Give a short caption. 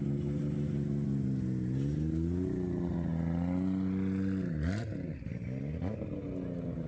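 Nissan Skyline R34's straight-six engine pulling away at low speed; its pitch sags and rises.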